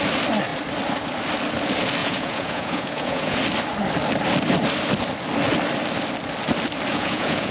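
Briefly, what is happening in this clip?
Nylon asymmetric spinnaker rustling and crackling as armfuls of the sail are hauled in by hand during the douse, the cloth right against the microphone. It makes a continuous, dense, crackly rustle.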